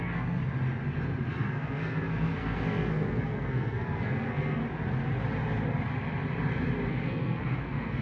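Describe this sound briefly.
Several dirt-track stock cars running laps together, their engines making a steady, loud drone.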